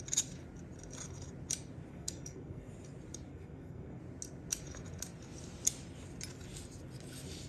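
Small irregular metallic clicks and scrapes of a ball-end hex key turning small screws out of a paintball marker's metal frame, faint over a low room hum.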